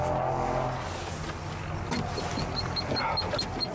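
Starter motor cranking the Peugeot 2.5-litre turbo diesel in an ARO 243 without it firing. The cranking dies away about a second in and is followed by a sharp click. A weak battery and a disconnected glow plug are why it does not start.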